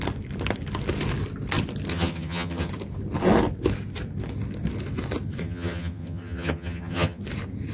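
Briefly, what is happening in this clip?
Clear plastic packaging of a makeup brush set crinkling and rustling as gloved hands handle it, in irregular bursts with small taps and clicks.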